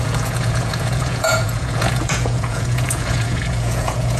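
Spoon stirring canned diced tomatoes into a pot of meatballs and sauce, with wet scraping and light knocks against the pot. About a second in comes a sharp metal clink against the pot, the loudest sound, and a smaller one a second later, over a steady low hum.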